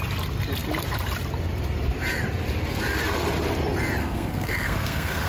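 Crows cawing: a run of short calls about a second or less apart in the middle, over a steady low rumble, with a couple of sharp knocks.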